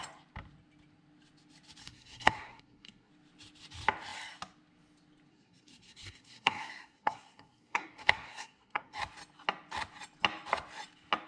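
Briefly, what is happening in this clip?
Chef's knife slicing and chopping a lemon on a wooden cutting board.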